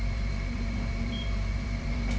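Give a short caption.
Cabin sound of an electric airport train running at speed: a steady loud rumble of the wheels on the track, with a constant low hum and a thin high whine.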